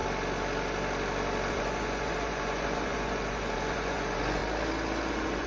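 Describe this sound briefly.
Steady droning of a running motor.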